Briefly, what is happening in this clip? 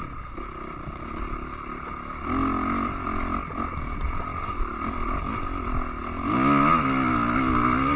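Enduro dirt bike engine heard from on board, revving up and dropping back again and again as the rider works the throttle along a woodland trail, with occasional low thumps.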